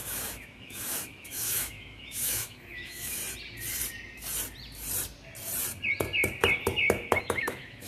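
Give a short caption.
Birds chirping throughout.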